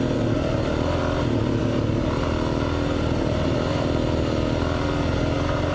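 Dual sport motorcycle engine running at steady, fairly low revs while riding along, its pitch rising and dipping only slightly.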